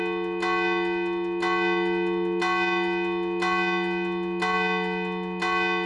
Rue de l'Abbé Fleury, Saint-Victor-de-Buthon, France - St-Victor de Buthon - Église St-Victor et St-Gilles
St-Victor de Buthon (Eure-et-Loir)
Église St-Victor et St-Gilles
L'Angélus - Tintement
Prise de son : JF CAVRO